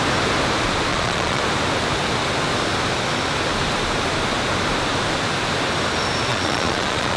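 Steady, even rush of flowing water from a stream and waterfall.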